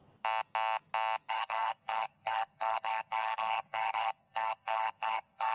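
Garrett ACE 200i metal detector giving a low audio tone as short, uneven beeps, about three a second, starting about half a second in, as its coil passes over an iron nail. The broken, inconsistent signal and low tone mark a low-conductivity ferrous target.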